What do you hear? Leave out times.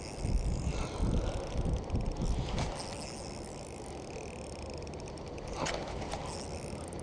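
Spinning reel being cranked steadily, its gears whirring under the load of a hooked king salmon.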